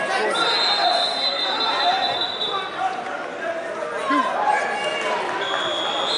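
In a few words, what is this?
buzzer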